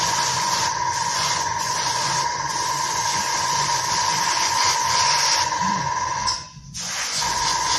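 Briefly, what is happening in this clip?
Harder & Steenbeck Ultra gravity-feed airbrush spraying paint at about 20 psi: a steady hiss with a constant whistling tone under it, briefly thinning several times as the trigger is eased.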